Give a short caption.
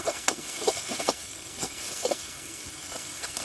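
Kitchen cooking sounds.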